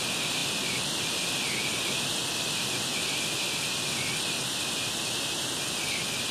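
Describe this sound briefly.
Heavy rain mixed with hail pelting wet pavement: a steady, dense hiss.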